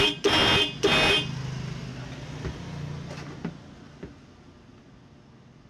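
A pair of electric disc horns, switched through a starter relay from a small motorcycle battery, sound in three short honks within the first second and a half. A fainter low hum follows, then a few light clicks.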